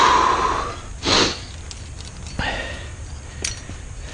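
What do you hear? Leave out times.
A climber's heavy breathing.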